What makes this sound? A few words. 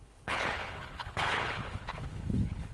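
firecracker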